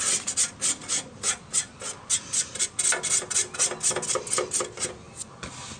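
A hand rubs back and forth over the grimy cover plate of a Briggs & Stratton Twin 18 I/C lawn-tractor engine. The quick scraping strokes come about four a second and stop shortly before the end.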